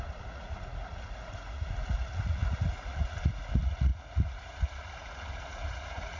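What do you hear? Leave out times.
Small remote-control boat's electric motor whining steadily as it runs back across the water.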